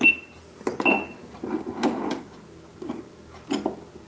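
Shutter buttons on a row of GoPro Hero 10, 11 and 12 action cameras clicked one after another to start recording, with two short high beeps from the cameras in the first second or so, then lighter clicks and taps as the remaining cameras are pressed.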